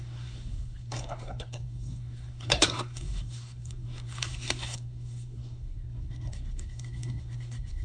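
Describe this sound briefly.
Paper money and a plastic binder envelope being handled.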